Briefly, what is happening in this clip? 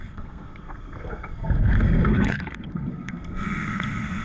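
Scuba diver breathing underwater through a regulator.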